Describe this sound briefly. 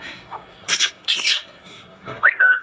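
A flock of Indian ringneck parakeets screeching.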